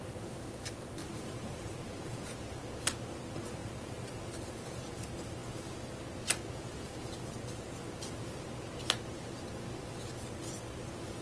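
Small game cards being flipped and laid down one at a time on a wooden tabletop: four faint sharp clicks about three seconds apart, with a few softer ticks between them, over a quiet room.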